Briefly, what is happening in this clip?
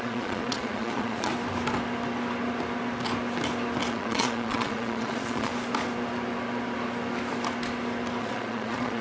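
Golden retriever puppy gnawing a knotted rawhide bone.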